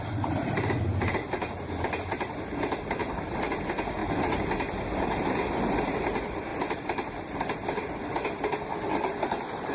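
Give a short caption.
Diesel-hauled passenger train passing close by.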